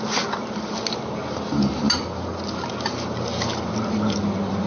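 Dishes and food being handled on a table: a few faint clicks and taps, with a soft knock and click about two seconds in.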